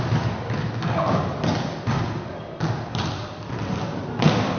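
Volleyball being struck during a rally: a series of sharp smacks, each echoing around a large sports hall, the loudest a little before the end.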